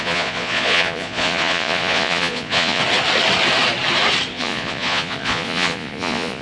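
Crumpled newspaper rustling and crinkling in repeated irregular bursts as it is pulled off plates by hand.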